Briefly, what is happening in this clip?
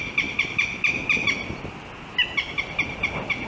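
Northern goshawk giving its rapid, harsh kek-kek-kek call.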